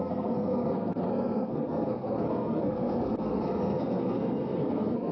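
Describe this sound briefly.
Wheels of a gravity-powered downhill tricycle rolling fast on asphalt.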